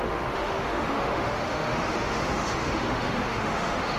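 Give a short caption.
Steady rumble of distant traffic.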